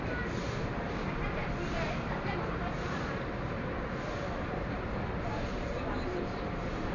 Chungli station, Taoyuan County - walking out of the station
From the train station platform through the underground, Towards the station exit, Taxi drivers are recruiting people aboard, Sony PCM D50 + Soundman OKM II
Zhongli City, 健行路地下道, 16 September 2013